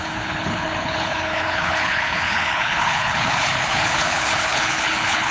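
Case IH Maxxum 115 tractor running steadily under load as it pulls a Massey Ferguson small square baler, a continuous engine and machinery drone with a thin steady whine in it.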